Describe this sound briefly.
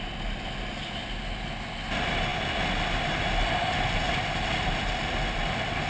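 Motorcycle on the move, heard from a camera mounted on the bike.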